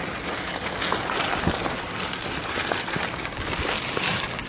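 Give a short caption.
Goats eating pumpkin seeds off a board right at the microphone: crunching and nibbling, with many small clicks of lips and muzzles on the wood.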